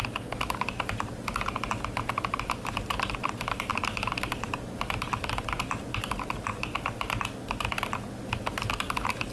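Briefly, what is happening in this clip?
Keystrokes on a Chicory BLE mechanical keyboard: Boba-housing switches with UHMWPE stems in a POM plate, under SA keycaps. The typing is fast and continuous, with a few short pauses.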